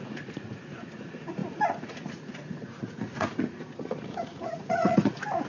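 Yorkshire terrier puppies whining in short high calls, about one and a half seconds in and again in a run near the end, with a few sharp clicks in between.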